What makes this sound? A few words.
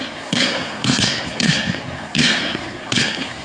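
firework cake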